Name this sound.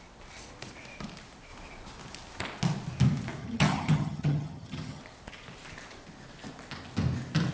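footsteps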